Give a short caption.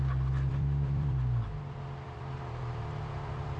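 Jeep Wrangler JL Unlimited Rubicon's engine pulling under throttle as it crawls over rocks.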